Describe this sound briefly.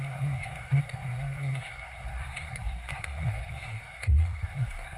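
Pool water heard through an underwater camera: muffled low churning and bubbling from a swimmer's kicks and arm pulls.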